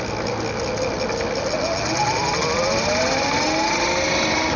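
Small electric motor in a SWIWIN SW220B RC jet turbine installation, run from the turbine's ground support unit during setup. It whines and rises steadily in pitch as it spins up, then cuts off suddenly just before the end.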